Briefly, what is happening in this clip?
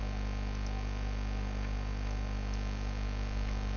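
Steady electrical mains hum on the recording, with a few faint mouse clicks now and then.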